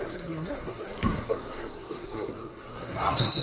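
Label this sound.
basketball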